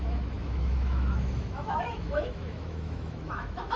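Epson L805 inkjet printer running a banner print job: a low, steady hum that swells and dips as it prints, with voices talking briefly in the background.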